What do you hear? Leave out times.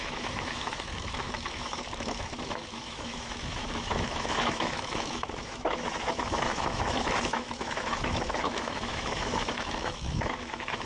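Mountain bike with a suspension fork riding fast down a rocky dirt trail: tyres grinding over loose stones and gravel, with a constant rattle of sharp clicks and knocks from the bike bouncing over rocks.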